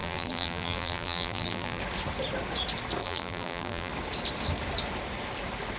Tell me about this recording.
Cicadas and Stream, Rode NT4+Zoom H4n